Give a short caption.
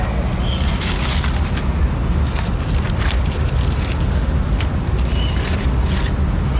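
Outdoor garden ambience: short bird chirps now and then over a steady low rumble.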